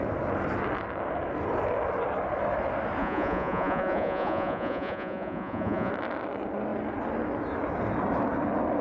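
Distant jet noise from the Avro Vulcan bomber's four Rolls-Royce Olympus turbojets as it flies its display: a steady rushing sound that swells and eases a little.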